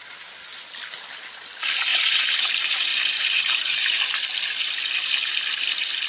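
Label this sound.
water spout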